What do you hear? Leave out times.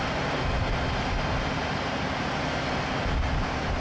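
Steady running of vehicle engines, a constant low hum over an even rush of noise.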